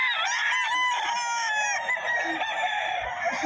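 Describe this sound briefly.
Many gamecocks crowing at once, their calls overlapping without a break.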